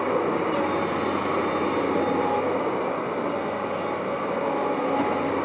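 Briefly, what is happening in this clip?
Tata Hitachi tracked excavator working under load, its diesel engine and running gear making a steady, heavy mechanical din.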